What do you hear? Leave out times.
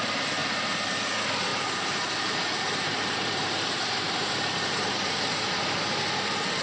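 Eurocopter AS532 Cougar helicopter on the ground with its twin turboshaft engines and main rotor running at idle: a loud, steady rush of turbine and rotor noise with faint steady high tones.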